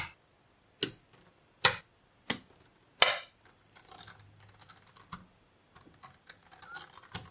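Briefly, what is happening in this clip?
Small magnetic balls clicking as slabs and strands of them snap together, in sharp separate clicks.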